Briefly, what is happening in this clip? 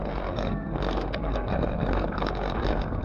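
Wind rushing over the microphone of a camera on a moving bicycle, with a steady low rumble of road noise.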